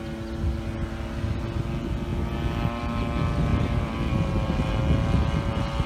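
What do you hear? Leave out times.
OS .62 four-stroke glow engine of a Top Flite Elder 40 radio-control model airplane in flight, its propeller drone growing louder as the plane comes closer.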